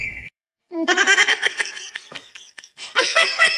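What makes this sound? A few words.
laughter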